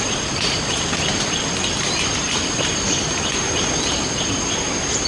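Rainforest insects giving a steady, high-pitched drone over a faint hiss of forest ambience, with a few faint clicks, the sharpest about half a second in.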